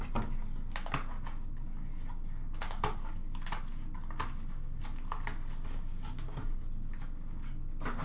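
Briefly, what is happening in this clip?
Scattered light clicks, taps and rustles of hands handling a trading card box, its cardboard lid and the cards and wrappers inside, over a low steady hum.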